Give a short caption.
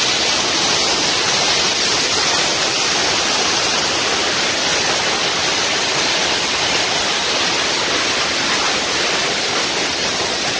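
Waterfall pouring into a rock pool.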